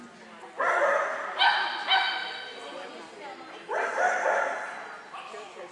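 A dog barking and yipping loudly on the run, a burst of barks about half a second in and another about three and a half seconds in.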